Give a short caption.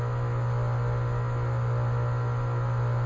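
2010 Tempstar 3-ton heat pump outdoor unit running: a steady low hum with several fainter steady higher tones above it.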